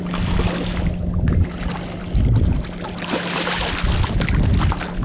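Wind gusting and buffeting the microphone on an open boat, with stronger rushes about half a second in and again from about three to five seconds, over a steady low hum.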